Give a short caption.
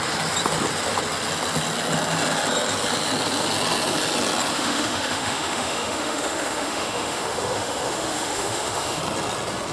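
Model railway locomotives and goods wagons running on the layout's track: a steady running noise of small electric motors and wheels on the rails.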